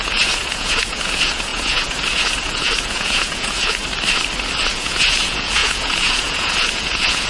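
Footsteps crunching in fresh snow at a steady walking pace, about two steps a second.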